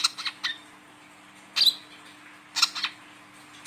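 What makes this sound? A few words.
sunbird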